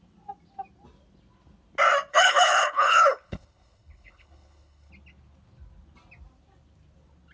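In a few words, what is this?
rooster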